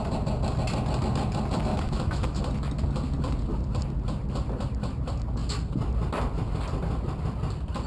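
Footsteps on a dirt floor with clothing and gear rustling against a body-worn camera, with one sharp click a little over five and a half seconds in.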